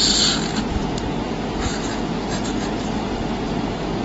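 Marker pen writing on paper: a few short, faint strokes, the first right at the start and more about two to three seconds in, over a low steady hum.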